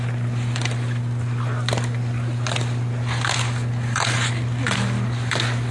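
A slalom ski racer turning through the gates: a short, sharp hit comes with each turn, about every three quarters of a second, and grows louder as the racer comes nearer. A steady low hum runs underneath.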